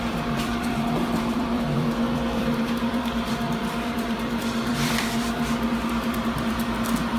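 Steady low electrical hum of a running compact glass-door display fridge (Monster CTM-026-3E), with a brief rustle about four and a half seconds in.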